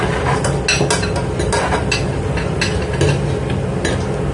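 A metal cooking utensil clinking and tapping against a pan, a sharp click every half second or so at an uneven pace.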